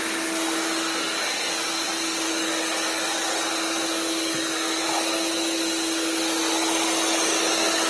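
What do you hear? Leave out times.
Electric hand mixer running steadily, a constant motor hum, its beaters churning homemade soap batter of used frying oil, caustic soda and detergent in a plastic basin as the mix begins to thicken.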